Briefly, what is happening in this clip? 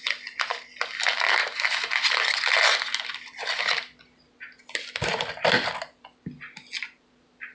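Crinkling and rustling of plastic trading-card packaging being handled and opened.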